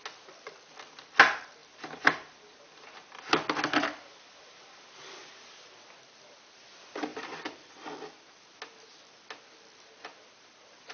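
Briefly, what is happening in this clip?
Samsung WF8804RPA front-loading washing machine's drum spin winding down.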